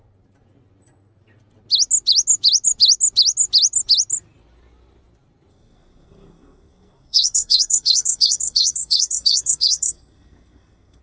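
Cinereous tit (gelatik batu) singing: two bursts of rapid, high, upward-sweeping notes, about five a second, each burst lasting over two seconds, with a pause of about three seconds between them.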